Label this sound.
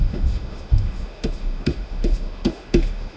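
drawing tablet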